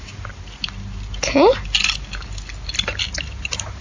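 Small plastic clicks and taps of Lego bricks being handled and pressed together onto a model car, scattered irregularly. A brief rising vocal "hm" about one and a half seconds in.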